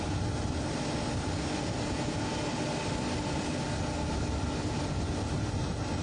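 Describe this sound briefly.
Steady background noise: a constant low rumble and rushing with a steady mechanical hum, unchanging throughout.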